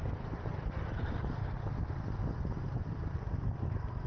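Wind noise on the microphone of a small action camera while cycling: a loud, steady low rumble with no distinct events.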